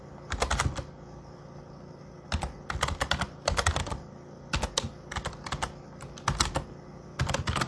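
Computer keyboard being typed on in short bursts of rapid keystrokes, with brief pauses between the bursts.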